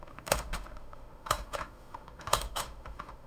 Sound effects > Objects / House appliances
A Rock Em' Sock Em' Robot punching.